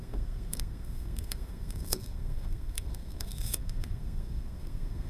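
Scattered light clicks and ticks of a pry tool against a smartphone battery and its frame as the battery is levered out, over a steady low background hum.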